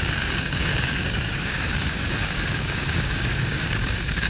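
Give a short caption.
Floatplane's engine and propeller running hard as the plane races across the water on its floats: a loud, steady drone with a steady high whine on top.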